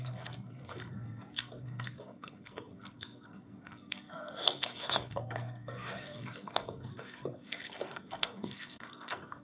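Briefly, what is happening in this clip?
A person chewing and crunching a rice meal with fried food, eaten by hand: many short wet mouth clicks and smacks, with a few louder crunching bursts.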